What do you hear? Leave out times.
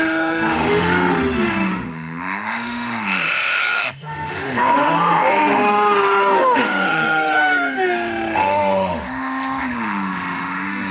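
Cattle mooing over and over: long calls that rise and fall in pitch, several at times overlapping, with short lulls between some of them.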